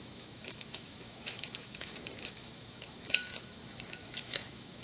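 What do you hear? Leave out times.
Small metal hardware clicking and clinking as the bolt and keeper are fitted onto a new idler pulley.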